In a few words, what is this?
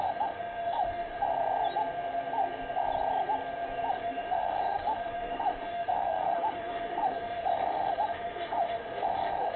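animal calls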